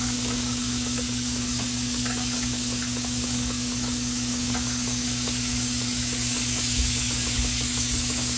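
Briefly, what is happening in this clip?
Repti Zoo 10-litre high-pressure reptile misting system switched on.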